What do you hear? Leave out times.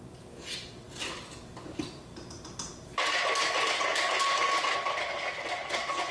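A plastic scoop tips powder into a stainless shaker bottle with a few faint taps and scrapes.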